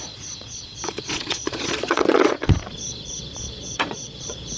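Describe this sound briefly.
Crickets chirping steadily in rapid, even pulses. A few sharp clicks and knocks cut through it.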